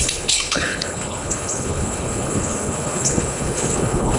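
An aluminium soda can cracked open: a sharp pop and hiss right at the start, followed by a few small clicks. After it, a steady high-pitched insect drone with occasional short chirps.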